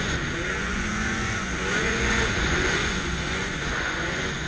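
Arctic Cat M8000 snowmobile's 800 cc two-stroke twin running hard through deep powder, its pitch rising and falling several times with the throttle, over a steady hiss.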